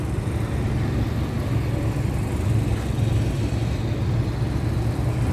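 Steady low rumble of distant engines, with no distinct events.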